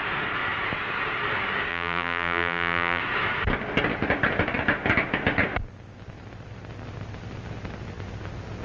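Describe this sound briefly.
Electrical sound of high-voltage radio transmitting apparatus with coils and valves.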